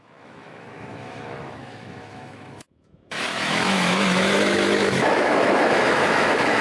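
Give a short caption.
ATV engines running under heavy wind rush on a helmet-mounted camera's microphone.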